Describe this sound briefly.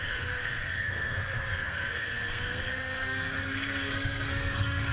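1981 Arctic Cat El Tigre 6000's 500cc two-stroke engine running hard at high revs under race load, heard up close from the machine. The pitch holds steady for long stretches and dips briefly a few times before climbing back.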